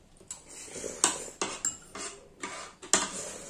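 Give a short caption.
Metal spoons clinking and scraping against porcelain bowls and plates in irregular taps, with the sounds of people eating between them.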